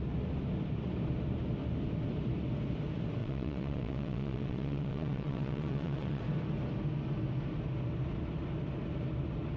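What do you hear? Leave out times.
Car wash air-blower dryers running with a steady, loud roar, heard from inside a minivan's cabin.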